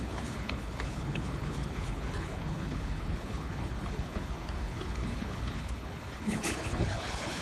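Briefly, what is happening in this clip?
Outdoor ambience: a steady low rumble with wind on the microphone and faint voices.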